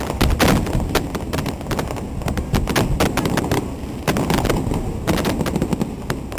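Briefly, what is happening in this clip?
Aerial fireworks going off overhead.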